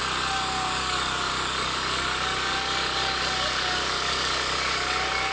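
Heavy machinery running steadily: a constant engine hum under a whine that wavers slowly up and down in pitch.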